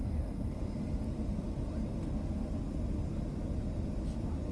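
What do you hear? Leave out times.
Jet airliner cabin noise while taxiing: a steady low rumble from the idling engines and the wheels rolling along the taxiway.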